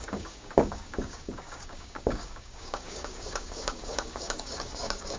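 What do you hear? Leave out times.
Dry-erase marker on a whiteboard.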